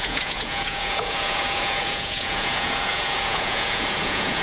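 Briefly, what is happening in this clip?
Steady flight-deck noise of a Boeing 737-800 at ground idle: its two CFM56-7B engines just started and running.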